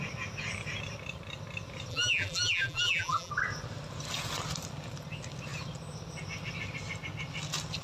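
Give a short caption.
Small birds chirping and calling in short repeated phrases.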